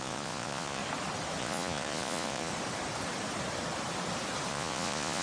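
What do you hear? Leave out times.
Sea surf breaking on a beach.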